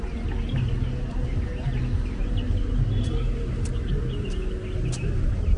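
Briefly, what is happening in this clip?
Outdoor ambience: a steady low rumble with faint, indistinct chatter of people.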